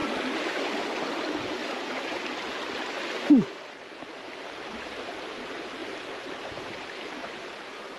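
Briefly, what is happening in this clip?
Steady rush of flowing stream water.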